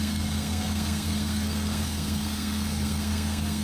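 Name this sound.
chip bag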